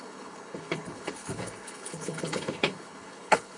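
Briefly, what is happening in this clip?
Open-field ambience with a few faint bird chirps.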